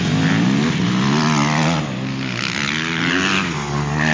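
Motocross dirt bike engines revving as the bikes ride the dirt track, the engine pitch rising and falling repeatedly with throttle and gear changes.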